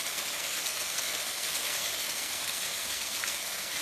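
Hail falling in a dense, steady patter.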